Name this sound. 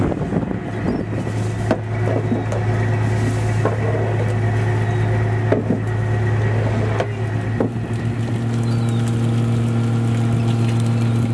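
boat engine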